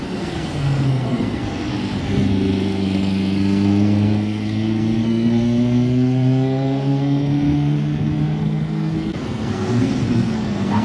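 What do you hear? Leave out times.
Race-prepared cars accelerating past on a circuit, their engines revving with the pitch climbing and dropping back at gear changes.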